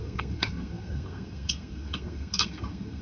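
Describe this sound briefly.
Chewing and eating sounds from a mouthful of fish curry and rice, with many sharp, irregular wet clicks and smacks over continuous low chewing noise.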